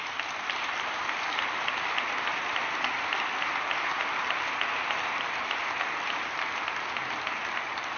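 Audience applauding, breaking out suddenly and holding steady, easing off a little near the end.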